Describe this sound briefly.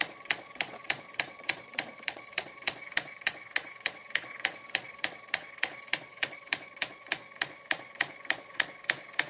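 Polono thermal label printer running a long print job on a roll of 2.25 x 1.25 inch labels. Its feed motor gives a steady whine.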